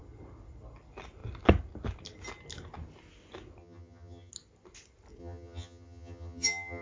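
Close-up chewing of a mouthful of rehydrated sea grapes, the small beads crunching and popping as a run of short crisp clicks, the loudest about one and a half seconds in. Near the end comes a sharper click with a brief ringing tone.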